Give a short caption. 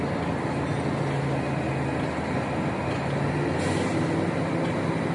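P&H electric rope shovel and haul truck working at a loading face.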